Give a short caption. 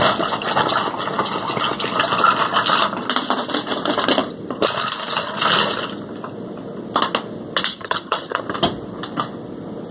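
Handling noise of drink-mix packets being crinkled and torn open.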